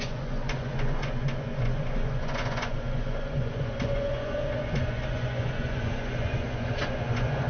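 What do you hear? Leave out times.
Tram running along the track, heard from the driver's cab.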